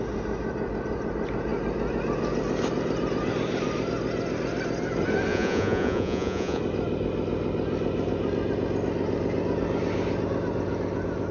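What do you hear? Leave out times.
RC4WD Land Rover D90 scale crawler's electric motor and gear train whining steadily as it drives.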